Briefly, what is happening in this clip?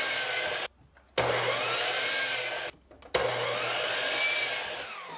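Ridgid chop saw (miter saw) cutting 1.5-inch square wood stock, three runs of the motor's high whine and the blade cutting. The first two stop abruptly; the third ends with the blade spinning down in a falling whine.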